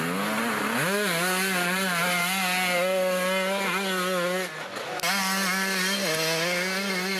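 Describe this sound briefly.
Enduro dirt bike engines revving, the pitch rising and falling over and over as the throttle is worked.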